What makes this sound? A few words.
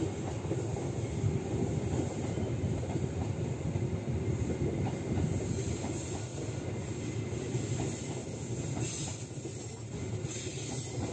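train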